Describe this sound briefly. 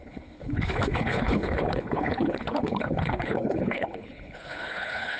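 Scuba diver breathing through a regulator underwater.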